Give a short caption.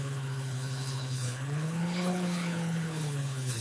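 Small 3-inch bench grinder running a fiber polishing wheel.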